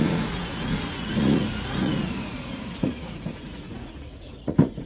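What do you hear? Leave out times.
Handheld corded electric drill running and boring into a thin wooden strip on a plank, its motor whine wavering as the bit cuts.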